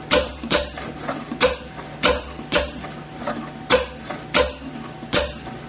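Solenoid air valves and pneumatic valve actuators of a camless engine model clicking sharply as they switch the intake and exhaust valves open and shut, eight times at uneven intervals while the crankshaft is turned by hand.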